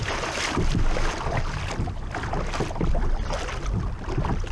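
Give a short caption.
Wind buffeting the kayak's bow-mounted microphone with a heavy rumble, over choppy open water splashing against the kayak's hull.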